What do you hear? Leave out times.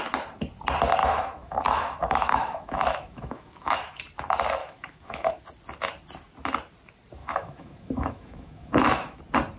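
Close-miked biting and chewing of dry, crispy white clay: repeated sharp crunches and crumbling clicks in clusters, with a few short pauses.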